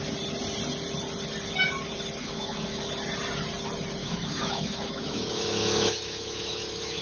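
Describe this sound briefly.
Compressed-air spray gun hissing as it sprays paint, over a steady low hum.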